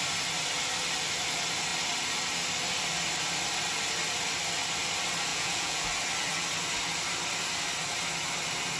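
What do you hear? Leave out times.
Band sawmill running, its steel band blade cutting lengthwise through a coconut palm trunk: a steady, hissing noise.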